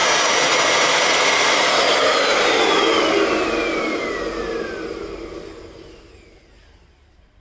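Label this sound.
vacuum cleaner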